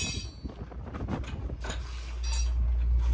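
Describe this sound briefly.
Steel tools and parts clinking and knocking during work on a truck's differential.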